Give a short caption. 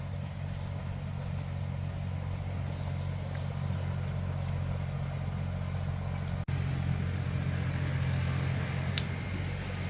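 A motor running steadily with a low hum.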